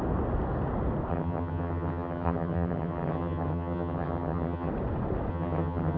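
Steady rush of sea waves washing on a beach, with wind rumbling on the microphone.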